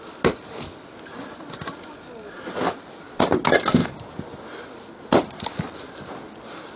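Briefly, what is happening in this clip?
Axe splitting birch firewood on a chopping block.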